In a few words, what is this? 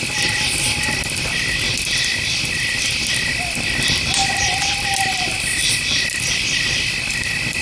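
crickets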